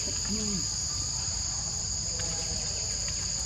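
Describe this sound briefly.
Steady chorus of insects, a continuous shrill drone pitched in two high bands.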